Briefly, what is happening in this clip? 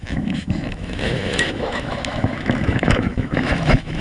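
Close rustling and scraping in dry leaves and brush.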